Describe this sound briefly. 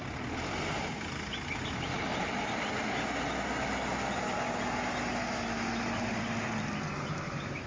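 ACE AX-124 backhoe loader's diesel engine running under load.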